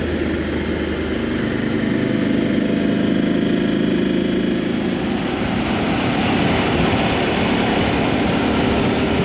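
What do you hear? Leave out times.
Motorcycle engine running under way, with wind rushing over the microphone.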